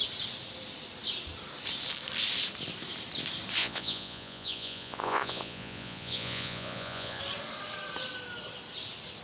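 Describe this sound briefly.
Small birds chirping in many short, high notes, scattered throughout, over a faint steady background hum, with an occasional lower call now and then.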